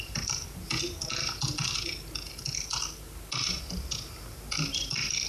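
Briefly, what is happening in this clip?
Laptop keyboard typing: irregular runs of keystrokes broken by short pauses.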